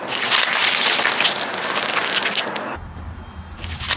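Car tyre slowly crushing a heap of fresh figs on asphalt: a dense crackle of popping, squashing fruit and grit under the rubber. About three seconds in, a low steady rumble comes in beneath further crackling.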